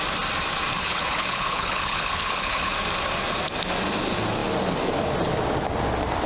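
Minibus engine running steadily as the bus pulls away over a cobbled street, with road traffic noise. The low rumble grows near the end as a car approaches.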